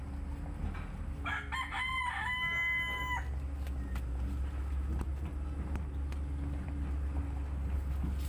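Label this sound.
rooster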